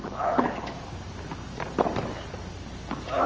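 Tennis rally: sharp racket strikes on the ball about every one and a half seconds, with lighter knocks between them.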